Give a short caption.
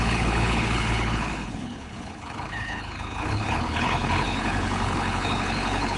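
JCB 3DX backhoe loader's diesel engine working under load while loading.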